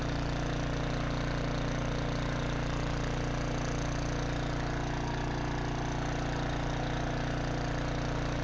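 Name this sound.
generator engine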